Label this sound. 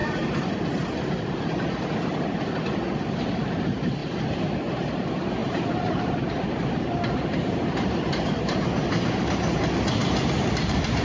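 subway train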